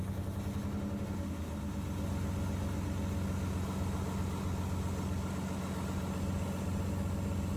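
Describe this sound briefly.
A 3.0-litre V6 idling steadily and loud, its exhaust open at the disconnected Y-pipe with no muffler or rear catalytic converter in line.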